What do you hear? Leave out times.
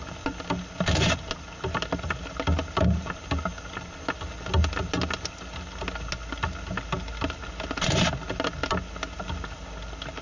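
Japanese raccoon dog foraging with its nose in dry leaf litter: irregular rustling and crunching clicks.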